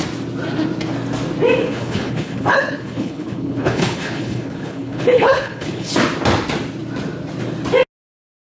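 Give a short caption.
Bodies being thrown onto tatami mats, with repeated thuds and slaps of breakfalls, mixed with short sharp bark-like shouts several times.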